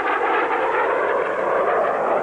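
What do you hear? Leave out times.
Jet noise from the Grumman X-29's single General Electric F404 turbofan as the aircraft manoeuvres overhead.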